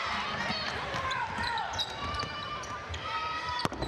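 Gym ambience during a basketball game: voices and other game noise from the court and stands, with one sharp knock just before the end.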